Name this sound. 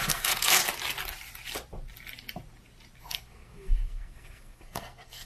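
paper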